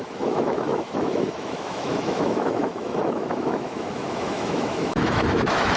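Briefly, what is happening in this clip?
Waves breaking and washing in on a beach, a surging rush of surf.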